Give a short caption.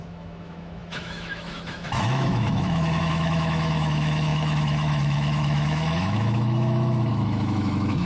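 Mazzanti Evantra's 7.0-litre naturally aspirated V8 starting up: a steady low hum.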